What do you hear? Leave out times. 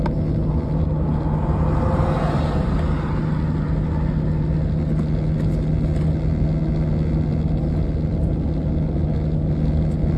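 Steady engine and tyre noise inside a vehicle's cabin while driving at motorway speed.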